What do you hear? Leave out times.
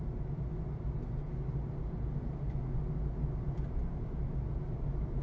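2020 Honda Fit's 1.5-litre four-cylinder engine and road noise heard while driving, a steady low drone.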